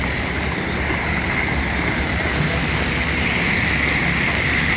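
Street traffic on a slushy, snow-covered road: cars passing with a steady hiss of tyres through the slush over a low rumble, and some wind on the microphone.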